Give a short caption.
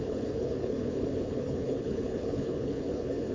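Steady low rumble inside a U-2 cockpit in flight: engine and airflow noise picked up through the canopy, even and unchanging.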